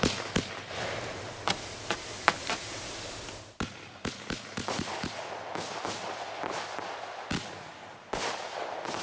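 Piromax Canis low-noise 'silent' firework battery (36 shots, 25 mm) firing: quick sharp pops and cracks over a steady hiss as its glittering comets and star bursts go up.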